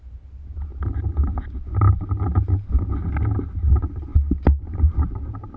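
Rumble and scuffing of a body-worn GoPro action camera as the player moves behind cover, building about a second in, with one sharp crack near the end.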